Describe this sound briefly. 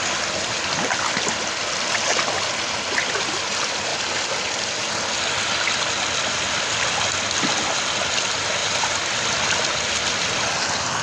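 Steady rush of flowing canal water.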